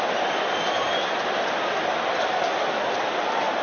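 Football stadium crowd noise: the steady, even hum of a large crowd, with no single voice standing out.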